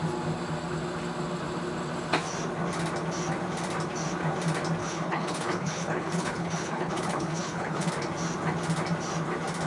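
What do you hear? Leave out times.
Sheldon metal shaper running a finishing cut with a round-nosed tool bit: a steady machine hum with a regular clack at each stroke of the ram.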